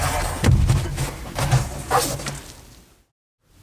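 Handling of an xTool laser enclosure as it is fitted over the laser engraver: a thud about two-thirds of a second in, then softer knocks and rustling that fade away by about three seconds in.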